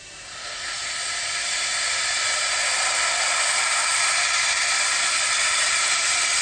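Steam hissing loudly and steadily from the cylinder drain cocks of the B.F.D. 3 steam locomotive, swelling up about half a second in: the cocks blown open to clear condensed water from the cylinders.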